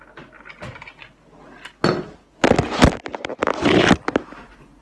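Cutlery clattering and scraping against a dinner plate: a loud run of sharp clinks and knocks starting about two seconds in, with a scrape near four seconds.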